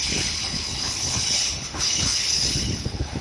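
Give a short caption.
Slow-moving freight train container wagons passing, their steel wheels squealing and hissing against the rails over a low rumble and clatter of the wheels.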